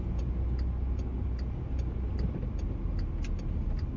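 A car's turn-signal indicator ticking steadily, about two to three clicks a second, over the low hum of the engine and tyres heard inside the cabin.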